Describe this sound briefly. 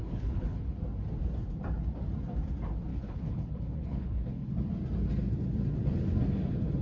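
Passenger train running along the line, heard from its rear observation car: a steady low rumble of wheels on rails with occasional sharper clacks.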